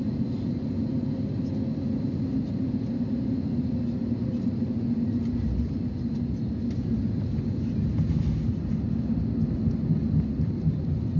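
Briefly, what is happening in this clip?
Cabin noise of an Airbus A320neo on final approach, heard from a window seat over the wing: a steady engine and airflow hum with a held tone.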